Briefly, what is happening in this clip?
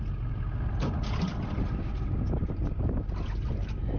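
Wind buffeting the microphone in a loud, steady low rumble.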